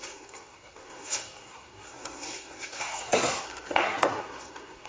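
Strip of 5/8-inch gypsum drywall core being peeled up and back off its paper facing by hand, crackling and tearing, with a sharp crack about a second in and louder tearing around three and four seconds in.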